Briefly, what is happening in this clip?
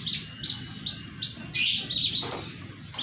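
Several caged domestic canaries singing at once: long rolling trills of rapid, repeated high notes, with lower warbling phrases mixed in.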